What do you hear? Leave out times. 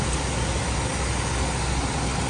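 School bus engine idling at the stop, a steady low rumble, with other waiting cars idling alongside.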